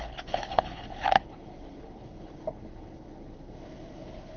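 A few sharp knocks and clicks in the first second and a half as the brass washer valve and its clear hose are handled, then a steady low background hum.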